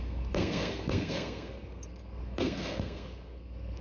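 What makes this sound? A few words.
fireworks cake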